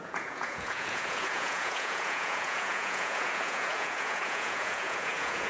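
Audience applauding, swelling up about half a second in and then holding steady.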